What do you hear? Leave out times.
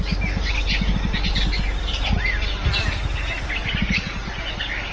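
Bush ambience.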